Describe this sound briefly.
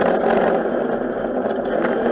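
Renault 5 GT Turbo rally car's turbocharged 1.4-litre four-cylinder engine heard from inside the cabin, pulling hard and easing off in turn as the car is driven flat out along a stage.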